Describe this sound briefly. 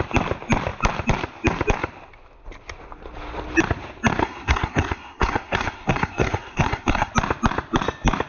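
Rapid 9mm Glock pistol fire.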